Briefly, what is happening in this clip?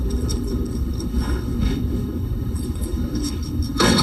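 Paintbrush strokes of acrylic paint on paper, a faint, soft scratching as the brush is dabbed and dragged.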